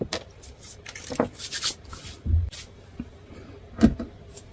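Small plastic parts of a Mobility Joint Gundam figure being picked up and moved on a desk mat: faint scattered clicks and light rubbing, a soft thump about halfway through, and a sharper click about four seconds in.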